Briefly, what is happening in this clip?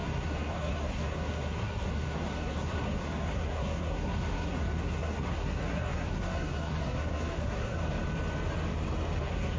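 Balkar combine harvester running steadily as it cuts ripe rice, its diesel engine humming under the clatter of the cutter bar, reel and threshing drum.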